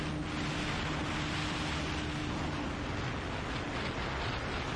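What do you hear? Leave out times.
Bajaj Pulsar NS200's single-cylinder engine pulling at full throttle during a top-speed run, heavy wind rush on the microphone.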